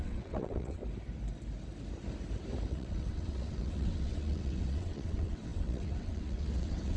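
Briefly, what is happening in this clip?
Wind buffeting the microphone over the running rumble of an open-top Blackpool boat tram travelling at speed.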